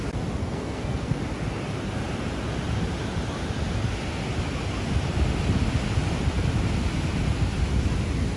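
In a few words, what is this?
ocean surf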